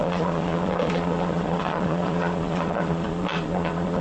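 Paper embossing machine pressing vellum through its rollers in an embossing folder: faint scattered ticks and clicks over a steady low hum, with one sharper click about three and a half seconds in.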